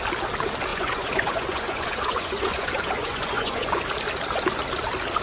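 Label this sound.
sunbird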